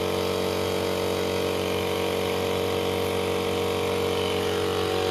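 EX-POWER piston air compressor running, a steady mechanical hum with a hiss on top that holds at an even level.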